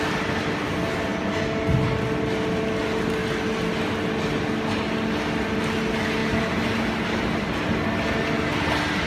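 Automatic horizontal baler and its feed conveyor running: a steady machine hum of several tones over an even wash of mechanical noise, with faint rattles.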